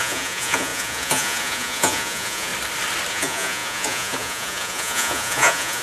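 Okra and onions sizzling in hot oil in an iron kadhai while being stir-fried, with a metal spatula scraping and knocking against the pan about once a second.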